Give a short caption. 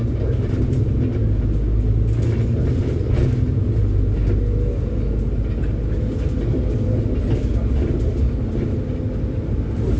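A bus engine running under load with steady low road and tyre noise, heard from inside the moving bus. Occasional light rattles come through as it drives along.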